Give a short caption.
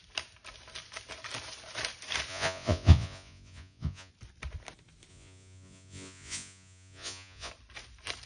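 Heavy firewood rounds tumbling down a steep, brushy slope: irregular knocks and crackling of brush, broken by several heavy thuds as the rounds hit the ground.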